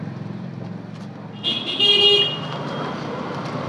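A vehicle horn toots once, for just under a second, about a third of the way in, over low street background noise.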